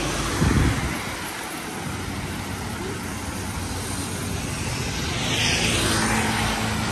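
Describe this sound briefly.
Street traffic.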